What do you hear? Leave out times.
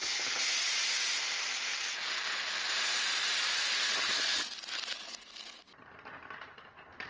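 Small plastic beads clicking and clattering as they spill from a toy garage when its red plastic door is pushed open.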